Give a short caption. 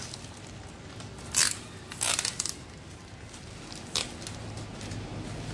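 Two-sided florist wrapping paper and mesh netting rustling and crinkling as they are folded and gathered by hand, with a few sharp crackles.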